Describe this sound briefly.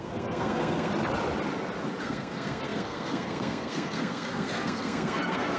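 Freight train passing at speed, a long rake of empty car-carrier wagons with a steady rumble and wheels clattering over the rail joints.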